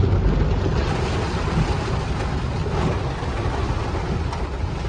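A Maruti Suzuki WagonR driving through standing floodwater in heavy rain, heard from inside the cabin. Water thrown up by the tyres and rain hit the body and windows as a steady rushing hiss over a deep rumble.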